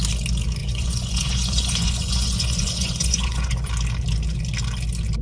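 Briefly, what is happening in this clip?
Soaking water poured off a bowl of black beans into a kitchen sink, splashing down the drain.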